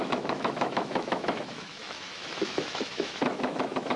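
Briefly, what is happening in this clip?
Rapid, hurried knocking on a wooden door, in two runs with a short pause between.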